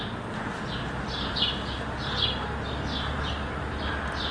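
Small birds chirping over and over, about three short falling chirps a second, over a steady low hum.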